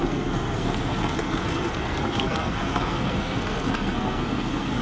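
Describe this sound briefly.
Water rushing in the bow wave and wake of a passing Ro-Ro passenger ferry, with wind buffeting the microphone and a low hum underneath.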